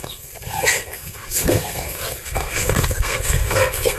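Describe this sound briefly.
American bulldogs panting and scuffling as they tug and shake an old fire hose and rubber tyres.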